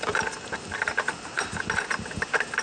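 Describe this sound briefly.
Light, irregular clicks and taps as a gloved hand spins a new oil filter onto a Honda CBR600RR engine.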